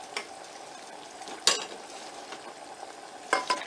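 A spoon stirring pepper gravy mix in a measuring cup, knocking sharply against the cup a few times, over the steady hiss of water boiling in a saucepan.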